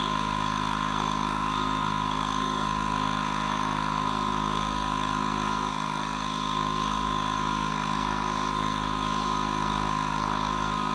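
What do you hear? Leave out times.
Air compressor running steadily under load as it pumps the launcher's air tank up toward 140–150 psi.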